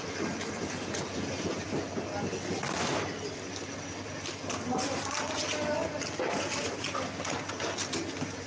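Handling noise from okra pods being dropped and sorted into cardboard packing boxes: scattered clicks, knocks and rustles, with a loud burst of handling noise about three seconds in and a knock near the end as a box is closed and stacked.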